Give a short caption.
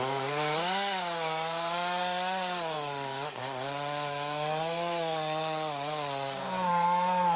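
Stihl MS 462 two-stroke chainsaw noodling a log round, cutting along the grain. The engine's pitch repeatedly sags and recovers as the chain bites and clears.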